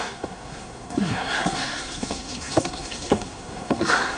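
Scattered light clinks and knocks of crockery and cutlery being handled on a dinner table, with a soft rustle about a second in.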